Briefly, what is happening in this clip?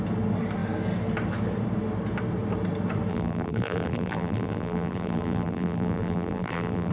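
Small clicks and taps of a hand tool against a CR2032 coin cell and its metal holder on a motherboard as the cell is prised out.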